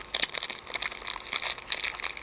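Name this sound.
plastic bag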